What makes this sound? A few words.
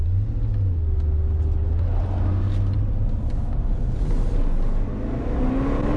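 car engine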